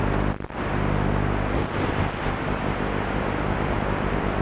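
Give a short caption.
Walkera F210 racing quadcopter's brushless motors and propellers in flight: a steady hum of several even tones under a loud hiss.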